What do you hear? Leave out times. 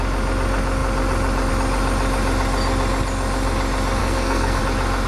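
Tow truck engine idling steadily, with a clattering knock in its tone.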